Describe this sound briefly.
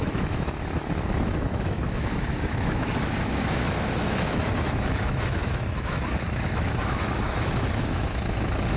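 Go-kart engine running hard at racing speed, heard from onboard the kart, a loud steady drone.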